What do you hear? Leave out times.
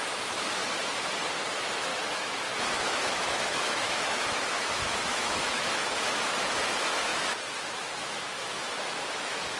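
Sea surf washing steadily onto the shore as an even rush of noise.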